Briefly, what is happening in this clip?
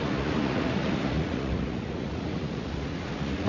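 Ocean surf breaking on a shore.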